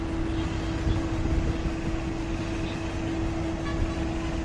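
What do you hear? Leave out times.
Heavy trucks running on the road with passing traffic: a loud, steady rumble and roar.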